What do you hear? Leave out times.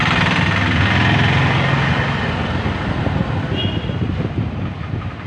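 Road traffic: a motor vehicle's engine passing close by.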